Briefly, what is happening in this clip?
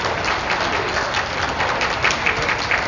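Crowd of spectators applauding steadily: many hands clapping at once.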